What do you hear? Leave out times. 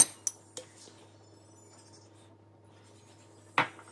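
Table knife and dishes clinking against a ceramic plate.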